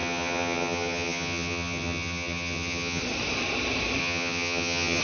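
JR East E235 series 1000 electric commuter train accelerating out of the platform, its cars rolling past close by with continuous running noise and a steady high whine.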